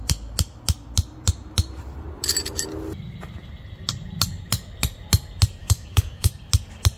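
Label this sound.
tent stake hammering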